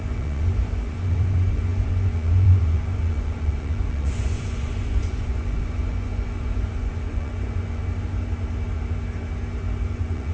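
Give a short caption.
Inside a double-decker bus on the move.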